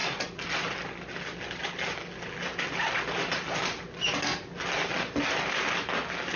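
Plastic mailer bag rustling and crinkling as it is handled and cut open with scissors, with irregular sharp clicks and snips, one louder about four and a half seconds in.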